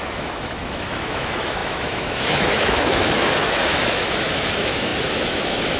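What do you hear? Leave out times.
Ocean surf washing in close: breaking waves and foaming whitewater rushing over the shallows.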